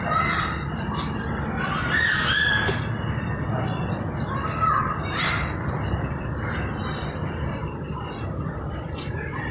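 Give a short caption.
A rooster crowing.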